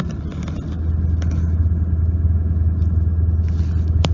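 Vehicle engine and tyre drone heard from inside the cabin while driving a sandy dirt track; the low drone grows louder about half a second in. A few light clicks and rattles sound over it, one sharper near the end.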